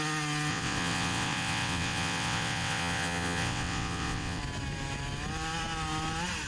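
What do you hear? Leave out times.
Two-stroke gas chainsaw running at high revs, cutting through a fallen tree trunk. The engine note sags and recovers as the chain bites into the wood.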